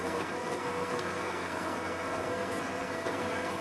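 Snow groomer's engine running steadily under load, heard from inside the cab, with a steady whining tone over the low drone, as the front blade pushes and spreads snow.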